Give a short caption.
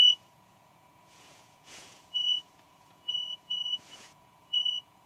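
Electric heated blanket's control panel beeping five short times as its buttons are pressed to switch it on and set the timer, the first beep the loudest. Soft handling rustles come between the beeps.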